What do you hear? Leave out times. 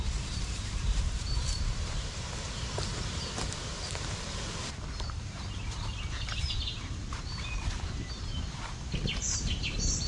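Small songbirds chirping and trilling on and off throughout, over rustling and shuffling in dry fallen leaves as someone moves about on foot.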